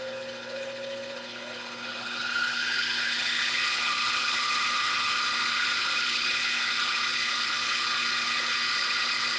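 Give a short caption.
Grizzly G0704 milling machine's variable-speed spindle running as its newly replaced speed potentiometer is tested.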